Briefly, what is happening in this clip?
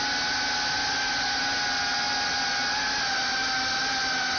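FPV quadcopter's brushless motors and propellers whining at a steady, slightly wavering pitch over a loud airy hiss, recorded close by the drone's onboard camera mic.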